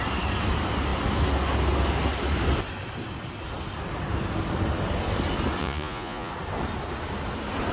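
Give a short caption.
Road traffic from a nearby street.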